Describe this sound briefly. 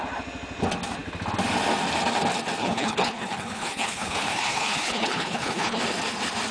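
Quad ATV engine running under load as it drives a front loader bucket through snow, the engine note swelling and easing as the throttle changes.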